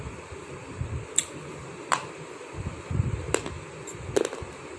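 Soft slate stone being bitten and crunched close to the microphone: four sharp, crisp cracks spread over a few seconds, with low muffled rumbling between them.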